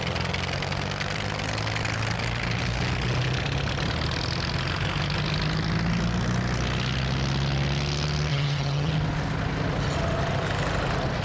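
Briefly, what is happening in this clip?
Engines of several old farm tractors running as they drive past one after another, their pitch sliding up and down as each one goes by.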